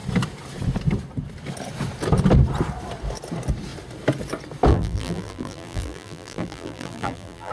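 Handling noise inside a car: irregular clicks, light rattles and knocks, with two heavier thumps about two and a half and four and a half seconds in.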